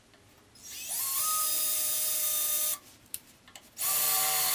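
Electric drill with a 15/32-inch bit boring into the bandsaw's sheet-metal access panel: the motor spins up about a second in and runs steadily for about two seconds, stops with a few light clicks, then starts again near the end.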